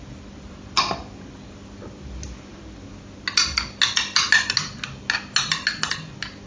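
A metal spoon clinking and scraping against a small glass bowl as thick mustard paste is spooned out. There is a single clink about half a second in, then a run of quick taps and scrapes from about three seconds in.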